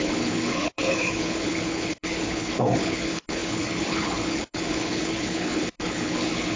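Steady low mechanical hum, cut by brief dropouts about every second and a quarter. About two and a half seconds in, a woman gives a short "ừ".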